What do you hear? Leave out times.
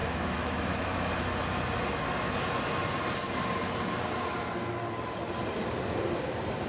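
A Class 66 diesel locomotive hauls a freight train past at close range, its engine and wagon wheels running loud and steady.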